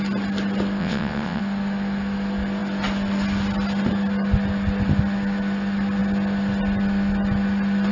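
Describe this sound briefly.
An electric motor hums steadily at one constant pitch.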